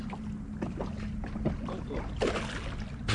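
A hooked fish splashing and thrashing at the water's surface, in short bursts, with a sharper splash near the end. Water lapping and a steady low hum run underneath.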